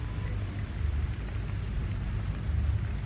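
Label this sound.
wind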